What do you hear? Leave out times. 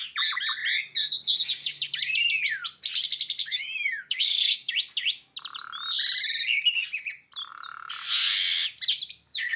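Male Asian pied starling (jalak suren) singing in an agitated, excited state: loud chattering whistles, sliding notes and harsh rasping calls.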